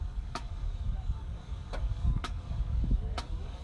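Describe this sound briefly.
Wind rumbling on the microphone.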